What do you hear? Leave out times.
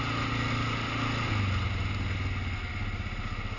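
Quad (ATV) engine running on a gravel track.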